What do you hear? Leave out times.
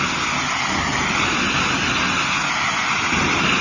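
Steady hiss and rumble of an old cassette tape playing with no voice on it.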